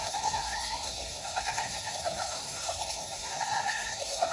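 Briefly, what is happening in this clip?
A chorus of frogs calling in the water: many short, rapidly pulsed croaks overlapping without pause. This is a spring breeding chorus. A steady hiss runs underneath.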